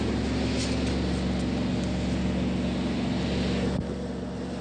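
Steady low machine hum at one constant pitch, under a hiss that dies away about three and a half seconds in, followed by a single sharp click.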